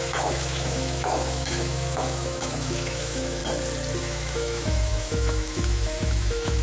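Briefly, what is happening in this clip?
Chopped onion sizzling in hot oil in an aluminium kadai, with a steady hiss throughout. A perforated metal ladle clinks and scrapes against the pan in clusters of clicks as the onion is stirred.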